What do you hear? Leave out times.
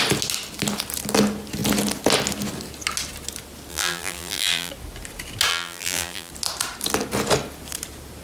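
Snap-off utility knife blade shaving a dry bar of soap, long rasping scrapes as the blade draws across the surface. Later these give way to a quick run of crisp crunchy clicks as brittle chips crack off the bar.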